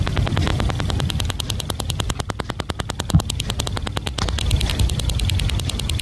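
Ultrasonic transducers of a FenSens wireless parking sensor ticking up close, an even train of faint clicks at about ten a second as the sensor fires its measuring pulses. A single soft thump a little over two and a half seconds in.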